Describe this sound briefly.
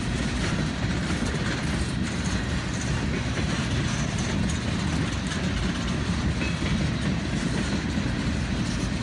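Freight cars of a passing train rolling by at close range: a steady rumble of steel wheels on rail, with light clicking as the wheels cross rail joints.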